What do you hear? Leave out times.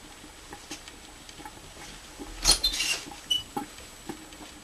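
Soft footsteps.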